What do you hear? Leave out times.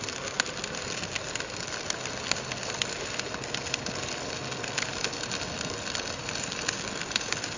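Wood campfire burning: a steady hiss with frequent small crackles and pops.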